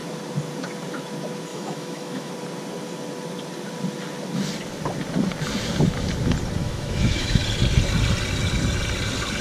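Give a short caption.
Bass boat livewell with its water pump running: a steady hum under splashing, gurgling water.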